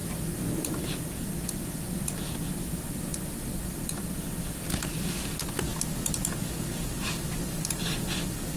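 Scattered clicking of a computer mouse, a few light clicks with a sharper one a little before six seconds in, over a steady low hum.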